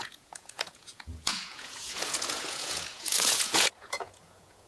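Trail camera being strapped to a pine trunk: sharp plastic clicks from the camera housing, then a rustling, rasping noise as the nylon strap is pulled tight, louder for about half a second after the middle, with a last click near the end.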